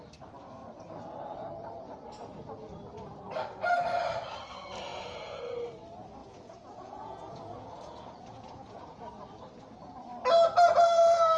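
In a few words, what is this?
rooster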